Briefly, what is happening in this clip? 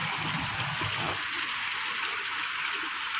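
Shallow water running and trickling steadily through a narrow stone-walled channel.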